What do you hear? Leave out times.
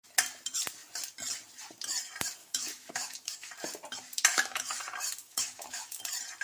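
A metal ladle stirring and scraping a tempering of chana dal, red chilli and curry leaves around a metal kadai, with many irregular clicks and scrapes against the pan. Light sizzling of the hot oil runs underneath.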